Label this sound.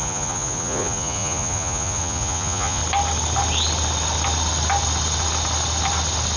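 insect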